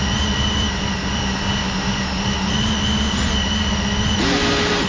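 Small FPV drone's brushless motors armed and idling steadily on the ground, a low hum with thin high whines. About four and a half seconds in, the pitch shifts briefly and a hiss rises.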